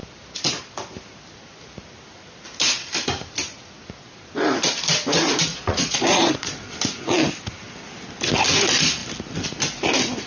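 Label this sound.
crow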